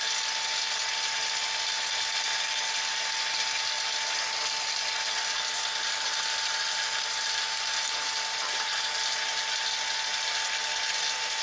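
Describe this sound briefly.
Steady sizzling hiss with small scattered crackles from a homemade aluminium-can alcohol stove heating a mess tin of boiling water that is giving off steam.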